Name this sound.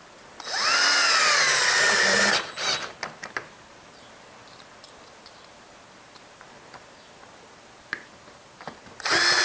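cordless drill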